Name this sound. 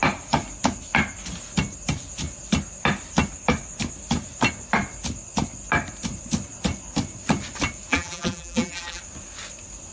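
mortar and pestle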